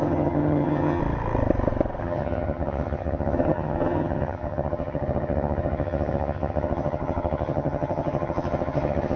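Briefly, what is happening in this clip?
Honda SL230's single-cylinder four-stroke engine running at low revs.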